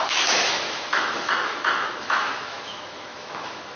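Table tennis ball clicking sharply on the table and bats, about seven pings in the first two and a half seconds, each ringing on briefly in a reverberant hall, then dying away.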